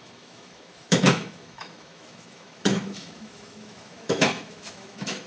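Black burner caps being set down one by one on the burner heads of a gas stove top: four short metal clacks, a second or two apart.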